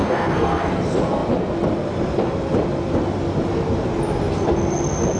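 London Underground 1992 stock Central line train running slowly along the platform: wheels clicking over rail joints under a steady rumble, a steady motor whine in the middle, and a thin high wheel squeal near the end.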